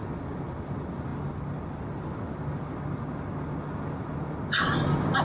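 Steady road and engine noise inside a car's cabin while driving at highway speed. A louder, higher sound starts suddenly near the end.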